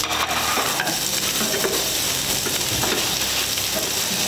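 Carrot and chayote sticks sizzling in olive oil in a non-stick frying pan, stirred with a slotted spatula that scrapes and clicks against the pan now and then over a steady frying hiss.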